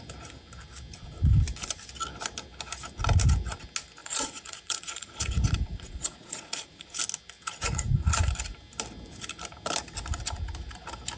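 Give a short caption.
Light metal clicks and ticks of a feeler gauge and hand tools at the intake valve adjuster of a Honda XR200 single-cylinder engine as the valve clearance is checked, with a few dull low thumps from handling the engine.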